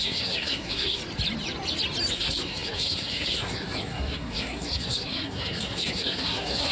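Eurasian tree sparrows chirping: a dense, continuous run of short, quick chirps.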